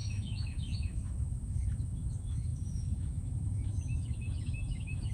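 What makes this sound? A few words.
birds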